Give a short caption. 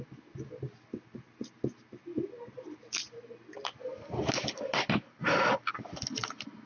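Clear plastic trading-card holders and sleeves being handled, in a few short spells of crinkling, scraping and clicking with quiet gaps between.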